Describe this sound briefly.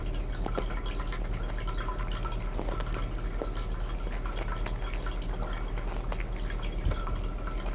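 Cats licking and eating treats off the floor: faint, wet smacking and clicking throughout.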